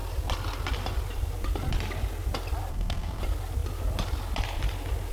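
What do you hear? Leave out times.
Badminton rackets striking a shuttlecock during a rally: a string of sharp, irregularly spaced clicks.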